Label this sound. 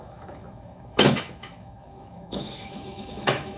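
wood lathe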